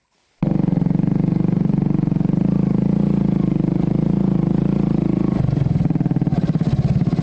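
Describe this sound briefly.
Motorcycle engine running, heard from the rider's seat while riding along a dirt track.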